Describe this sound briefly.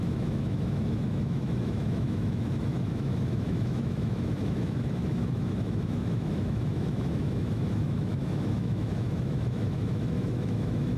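Cabin noise inside an Embraer E190 airliner in flight: a steady low roar of its GE CF34 turbofan engines and the airflow over the fuselage.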